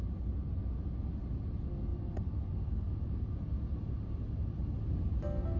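Steady low rumble of a car driving at highway speed, heard from inside the cabin, with a sharp click about two seconds in and another near the end.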